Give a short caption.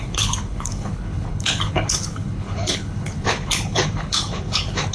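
Close-up eating sounds: a person chewing a spicy long-bean salad, with many irregular wet mouth clicks and crunches. A steady low hum runs underneath.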